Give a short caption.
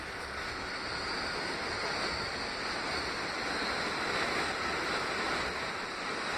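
Inside an R68A subway car running along the line.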